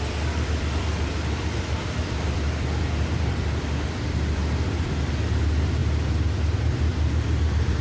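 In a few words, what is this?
diesel train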